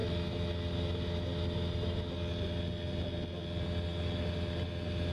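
70 hp Evinrude outboard motor running at speed, holding one steady note without a stumble, over a rush of wind and water. The run is a test at high speed of whether the fuel pump is picking up gas after its centre screw was tightened.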